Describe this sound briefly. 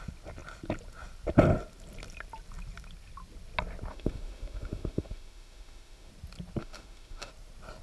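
Underwater sound close to a West Indian manatee grazing on the bottom. A low rumble runs throughout, with irregular crunching clicks from its feeding and a few louder knocks and gurgles.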